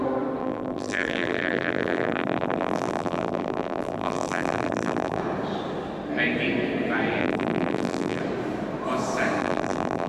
Lisbon, Portugal - Sao Domingos Church
Sao Domingos Church, Lisbon.